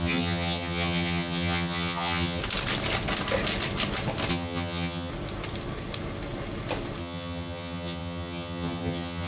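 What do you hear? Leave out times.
Scattered light clicks and taps of a spoon against containers and a pot while margarine is spooned in, with a dove cooing a couple of times in the background.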